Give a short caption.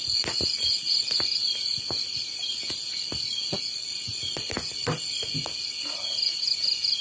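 Night insect chorus, a steady high pulsing trill of crickets.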